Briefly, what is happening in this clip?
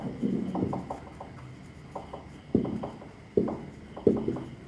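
Felt-tip marker writing on a whiteboard: quick runs of short taps and squeaks.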